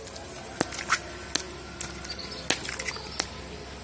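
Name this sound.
cooking fire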